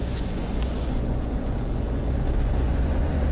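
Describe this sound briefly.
Steady low rumble of a car driving.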